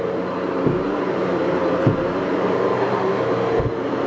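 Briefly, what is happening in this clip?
Bissell CleanView 9595A bagless upright vacuum cleaner running steadily as it is pushed over carpet, a motor hum under a steady rush of air, with three low thumps along the way.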